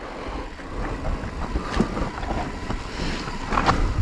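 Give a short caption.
Mountain bike riding down a rough, rocky technical trail: tyres rolling and skidding over rock and dirt, with irregular knocks and rattles from the bike as it hits bumps and drops.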